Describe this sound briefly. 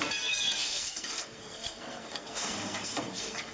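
Small pressed metal parts clinking and clattering against one another as they are handled and dropped into bins, in a run of irregular sharp knocks.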